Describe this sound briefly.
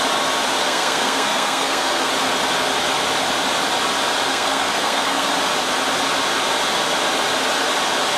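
Steady, loud machinery noise from an offshore oil platform's process equipment.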